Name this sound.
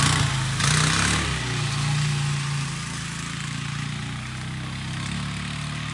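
ATV engine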